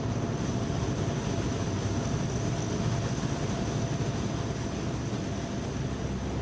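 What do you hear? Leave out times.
A C-130 Hercules's four Allison T56 turboprop engines running on the ground: a loud, steady turbine whine with a high whistle.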